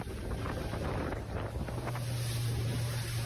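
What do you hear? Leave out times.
Motorboat engine running at speed with a steady low drone, over the rush of the hull through the water, spray and wind buffeting the microphone.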